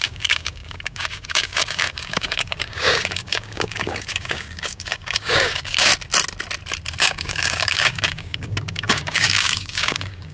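A foil Pokémon TCG booster pack being torn open and crinkled by hand: an irregular run of crackles, rips and rustles.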